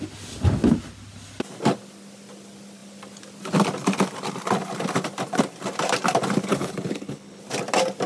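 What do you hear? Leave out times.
Boxes being handled, shuffled and pushed onto shelves: irregular bursts of knocks, taps and scraping.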